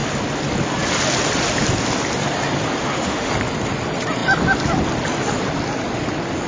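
Steady rush of surf and wind buffeting the microphone.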